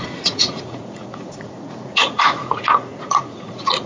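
Spatula scraping dressing out of a plastic food processor work bowl: a handful of short, separate scrapes and clicks, bunched in the second half, with a couple of light clicks of the bowl being handled near the start.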